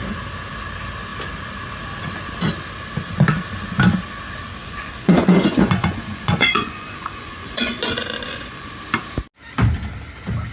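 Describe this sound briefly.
Handling knocks and sharp clicks of hands on a wooden board.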